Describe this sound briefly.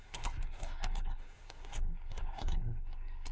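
Computer keyboard keys and mouse buttons clicking, scattered single taps at irregular intervals, over a low steady hum.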